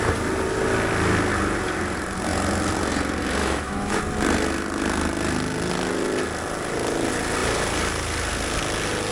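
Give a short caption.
Cat compact track loader running at work with a forestry mulcher head spinning, its drum teeth chewing through mulch, debris and dirt on the ground. A loud, steady mix of diesel engine and grinding drum throughout.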